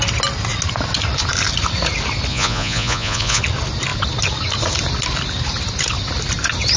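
Close-up eating sounds: irregular wet mouth clicks and smacks of chewing, several a second, over a steady low hum.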